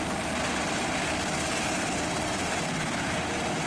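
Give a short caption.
Black Hawk helicopter running on the ground with its twin turboshaft engines and rotors turning, a loud, steady turbine and rotor noise that stays constant throughout.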